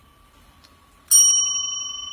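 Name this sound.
bell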